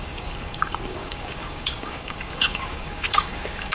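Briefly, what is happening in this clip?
Wet chewing and mouth smacks of someone eating ripe mango flesh.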